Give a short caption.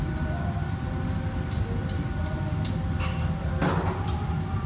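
Steady low roar of a commercial kitchen's exhaust hood and burners, with a faint steady hum.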